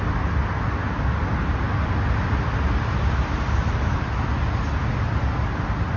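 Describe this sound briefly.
Steady outdoor background noise: a strong low rumble with an even hiss above it, like wind and distant traffic.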